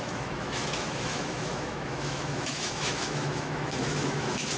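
Bubble wrap crinkling and rustling as hands unwrap a packaged item, a continuous crackle of small crinkles.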